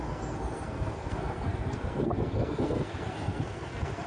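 Single-deck diesel buses running and pulling past, a steady low engine rumble that swells louder about two seconds in, with wind on the microphone.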